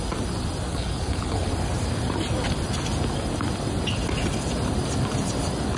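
Tennis ball hit back and forth with rackets in a rally: a serve just after the start, then sharp pocks of racket strikes and ball bounces every second or two, the loudest about four seconds in.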